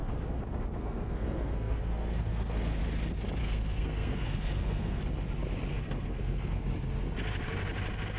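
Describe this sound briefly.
Car engine and tyre noise from inside the moving vehicle: a steady low drone, with wind buffeting the microphone.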